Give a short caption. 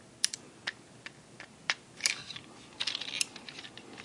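Small plastic Transformers figure, Masterpiece MP-54 Reboost, being handled and transformed: irregular sharp clicks and snaps of its plastic parts and joints being folded and pegged into place.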